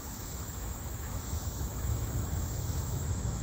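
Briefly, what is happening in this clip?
Insects calling in a chorus.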